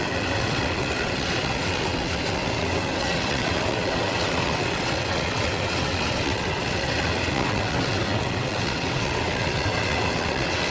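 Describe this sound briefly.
A long rake of steel coal hopper wagons rolling past close by: a steady rumble and clatter of wheels on rail, with a high squealing tone from the wheels held over it.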